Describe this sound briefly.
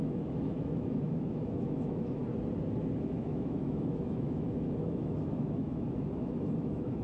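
Steady cabin drone of an Airbus A319-111 in flight, a low rushing mix of CFM56 engine noise and airflow heard from a window seat.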